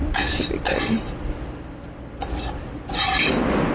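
A metal spoon clinking and scraping in a skillet of cooked corn: two sharp clinks in the first second, another a little past the middle, and a longer scrape about three seconds in.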